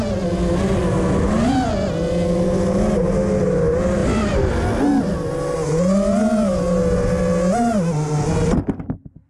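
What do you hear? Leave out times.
FPV freestyle quadcopter's Xilo 2207 2550 kV brushless motors and propellers whining, recorded by the onboard GoPro. The pitch swoops up and down over and over with throttle changes.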